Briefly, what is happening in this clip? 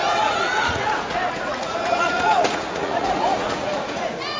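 Ringside shouting during a live boxing bout, with several raised male voices calling out over a steady crowd background.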